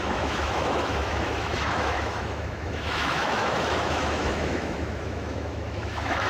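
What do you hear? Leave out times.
Small waves breaking and washing up on a coral-sand beach, the surf swelling and easing.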